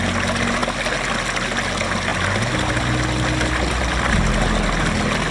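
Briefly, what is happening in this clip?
Small forest stream running over rocks: a steady rush of flowing water.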